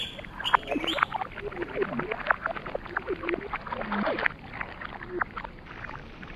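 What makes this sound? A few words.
bee-eater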